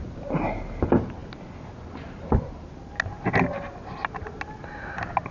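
Irregular knocks, clicks and scuffs of someone clambering over clay roof tiles, mixed with handling of the camera. The sharpest knock comes about half a second in, and there is a cluster of clicks around the middle.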